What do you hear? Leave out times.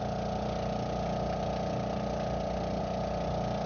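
The engine of a motorized outrigger boat (bangka) running steadily at cruising speed, with water spray hissing along the hull.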